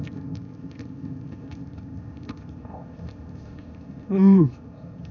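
Chewing and small clicks of hands picking food out of a lunch container, over the steady hum of a moving car's cabin. One brief voiced sound comes about four seconds in.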